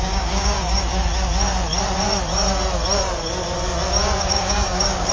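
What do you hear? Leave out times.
DJI Phantom 3 Standard quadcopter sitting on the ground with its motors and propellers spinning at idle: a steady buzzing hum that wavers slightly in pitch.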